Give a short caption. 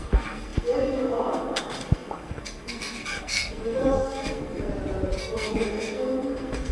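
Indistinct voices in a large hall, faint and in the background, with a few sharp clicks now and then.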